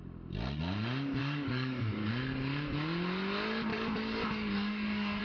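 Modified off-road 4x4's engine revving hard under load as it climbs a steep dirt mound. The revs rise about half a second in, dip briefly, then climb again and hold high.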